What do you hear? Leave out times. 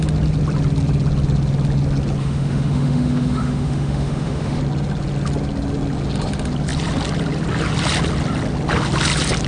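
Minn Kota electric trolling motor humming steadily as it pushes the canoe, over water trickling and lapping along the hull.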